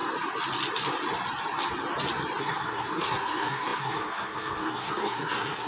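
Steady, even rushing background noise with no clear single source and no speech.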